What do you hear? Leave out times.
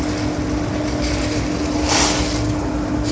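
Water at a rolling boil in a steel pot of blanching spinach on a gas burner: a steady bubbling rumble over a constant low hum.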